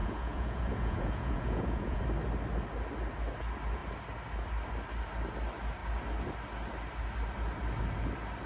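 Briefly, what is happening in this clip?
Tour boat under way on a river: a steady engine rumble mixed with wind buffeting the microphone, with a faint steady whine throughout.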